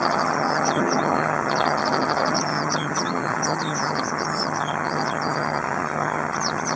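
Airbus A319 jet engines at taxi power, a steady broad rumble, with a small bird singing quick chirps, trills and falling whistles over it. A brief bump about a second in.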